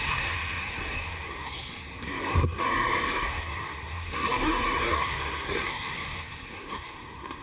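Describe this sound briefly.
1978 Husqvarna CR390's single-cylinder two-stroke engine revving up and down hard as the bike is ridden at race pace, heard from onboard. Several sharp knocks stand out over the engine.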